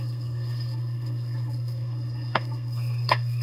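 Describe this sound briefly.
A steady low hum.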